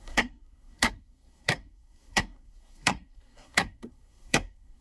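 Hammer blows driving a new wooden frame down into place in a boat's hull: about eight sharp, evenly spaced strikes, roughly one every two-thirds of a second.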